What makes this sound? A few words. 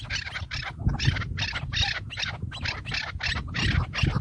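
chukar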